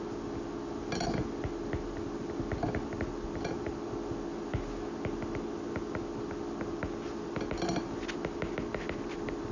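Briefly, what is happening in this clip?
Stylus tip tapping and sliding on a tablet's glass screen during handwriting.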